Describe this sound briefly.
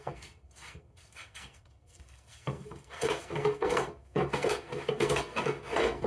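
Wooden boards being handled and clamped, with scattered knocks and clicks.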